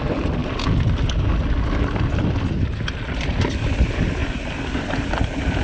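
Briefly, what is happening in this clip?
Mountain bike riding fast down a dirt and gravel trail: tyres rolling over loose ground, with frequent clicks and rattles from the bike over bumps, and heavy wind buffeting on the microphone.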